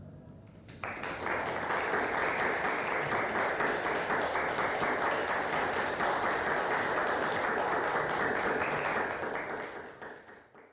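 Audience applause: many people clapping together, starting suddenly about half a second in, holding steady, and fading out near the end.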